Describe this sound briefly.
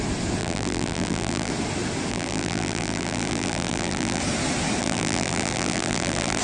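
Sea waves breaking and washing up a sandy beach.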